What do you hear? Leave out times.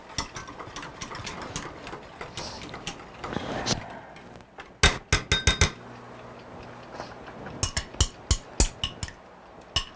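Wire whisk clicking against the sides of a stainless steel saucepan as a thin pudding base is stirred, with single knocks and two spells of quick, even strokes.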